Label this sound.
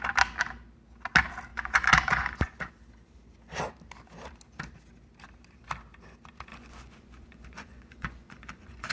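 handling noise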